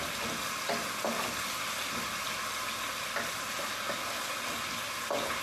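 Cauliflower rice with onion, celery and pesto sizzling in a frying pan as it is stir-fried, with a few light knocks of the spatula against the pan, the last one, about five seconds in, the loudest.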